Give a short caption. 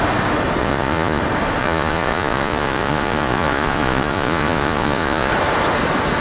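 Wind rushing over the onboard camera's microphone on an FPV model aircraft in flight. A faint, steady hum from its motor and propeller runs through the noise.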